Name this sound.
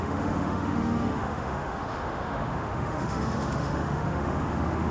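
engine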